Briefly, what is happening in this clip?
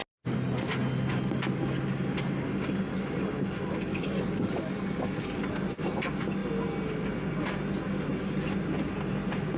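Fokker 70's Rolls-Royce Tay turbofans whining with many high tones, growing louder as the jet rolls along the runway, heard from outside.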